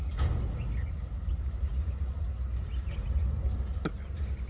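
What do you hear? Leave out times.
Insect chirping in a fast, even pulse, in two runs.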